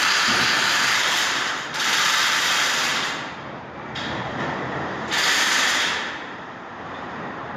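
Hand-held power tool worked at the hoist's mast rack in three bursts, the first two long and back to back and a shorter one about five and a half seconds in, each a loud hissing rush, over a steady lower background noise.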